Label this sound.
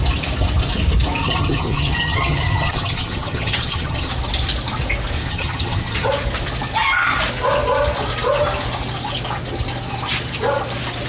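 tap water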